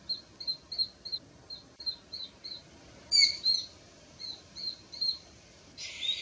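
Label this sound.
sparrowhawk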